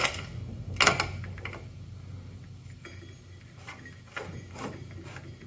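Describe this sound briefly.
Light metal clicks and taps from a partly dismantled GY6 150cc scooter engine being handled: a screwdriver touching its parts and the crankshaft turned by hand.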